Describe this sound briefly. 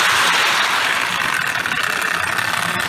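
Lionel 249 toy steam locomotive pulling a short freight train around a layout on its test run after cleaning and repair: a steady whir and rattle of the electric motor and wheels on the track.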